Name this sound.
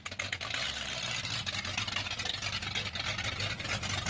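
car engine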